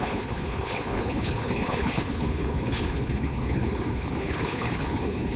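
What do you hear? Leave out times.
Double-stack intermodal freight train rolling past close by: a steady rumble of steel wheels on the rails, with irregular sharp clicks and knocks from the wheels and cars.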